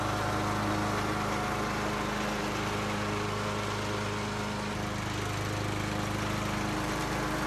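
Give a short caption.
Riding lawn mower engine running steadily.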